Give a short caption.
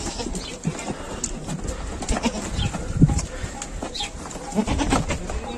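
Goats bleating.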